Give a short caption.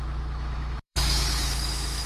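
Tractor engine running steadily, powering a homemade tractor-mounted log-cutting rig built around a chainsaw bar. At intervals the saw chain runs through the wood, adding a high whine over the engine.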